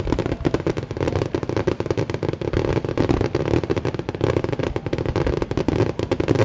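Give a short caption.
Fireworks finale.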